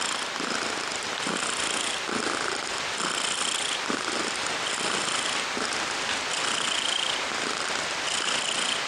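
A domestic cat purring faintly, close up, the purr swelling and fading with each breath about once a second. A sharp click sounds near the end.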